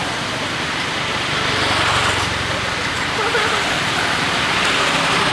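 Steady outdoor background noise with the low hum of road-vehicle engines, swelling about one and a half seconds in and again near the end.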